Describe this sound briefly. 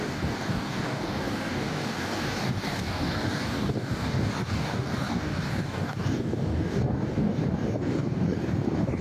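Surf breaking and washing up a beach in a steady, unbroken rush, with wind buffeting the microphone underneath.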